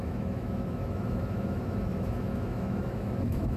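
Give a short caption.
Inside a Toyota Coaster minibus cruising at highway speed: steady engine and tyre drone, with faint whining tones that drift slightly in pitch and a couple of light bumps.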